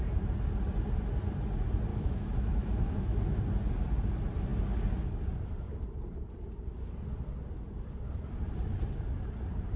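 Road and tyre noise heard inside a Tesla's cabin on a wet, rainy road: a steady low rumbling hiss. It softens about five and a half seconds in as the car slows for a curve.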